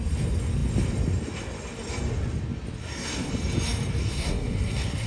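Empty freight flatcars rolling past on the rails with a steady low rumble. From about one and a half seconds in comes a run of sharp, high metallic clatters.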